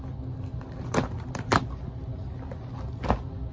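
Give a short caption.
Paper label and plastic packaging of a fireworks assortment bag being pulled off and handled: crinkling and tearing with a few sharp snaps.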